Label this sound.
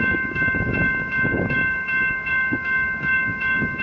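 train bell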